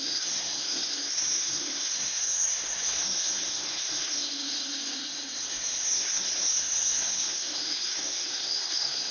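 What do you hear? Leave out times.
Electric angle grinder with a sanding disc shaping a wooden knife handle.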